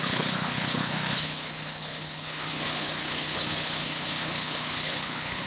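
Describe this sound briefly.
Field sound from several cut-together shots: a civil-protection truck's engine and spray pump running steadily, with the hiss of a disinfectant hose and people talking at times. The sound changes abruptly at each cut, and one short stretch is quieter.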